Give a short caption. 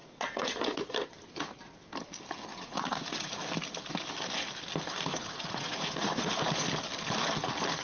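Hand-operated Master Slicer food chopper grinding raw cod fillets.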